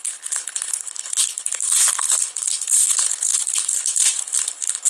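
Clear plastic packaging crinkling and crackling as it is worked open and pulled at by hand, busiest in the middle.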